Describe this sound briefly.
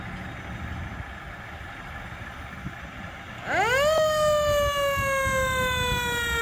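Sirens of Rosenbauer Commander fire trucks responding to a call.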